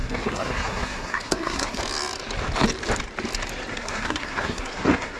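Mountain bike rolling downhill over a rough desert trail: steady tyre noise on dirt and loose gravel, with scattered sharp knocks and rattles as the bike goes over rocks.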